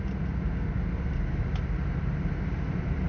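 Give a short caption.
Steady low rumble of a car on the road, heard from inside the cabin.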